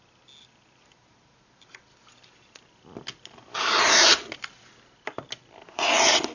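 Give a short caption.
Rotary cutter drawn along an acrylic quilting ruler, slicing through sewn fabric and its half-square-triangle foundation paper on a cutting mat.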